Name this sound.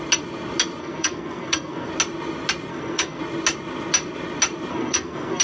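hammer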